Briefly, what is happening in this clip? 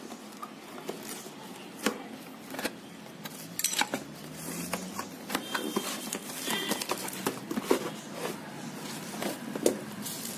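Cardboard box, bubble wrap and paper handled by hand during unboxing: scattered clicks, knocks and crinkles.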